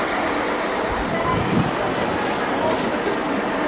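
Steady outdoor car-park and street ambience from a film played back over a hall's sound system, with faint voices in it.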